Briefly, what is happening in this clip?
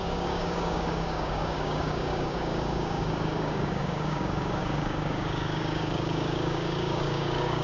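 Suzuki Raider 150's single-cylinder engine running while riding in traffic, its note rising and falling with the throttle.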